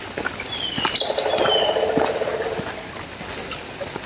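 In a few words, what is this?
footsteps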